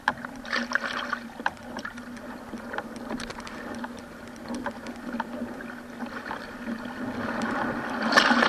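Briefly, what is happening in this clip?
Sea water rushing and splashing around a Stellar SR G2 surfski paddled downwind through rough, wind-driven waves, over a steady low hum.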